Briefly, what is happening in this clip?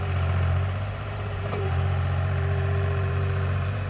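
Skid steer engine running steadily at throttle while the boom is worked with the foot pedals, with a steady higher whine over the engine hum.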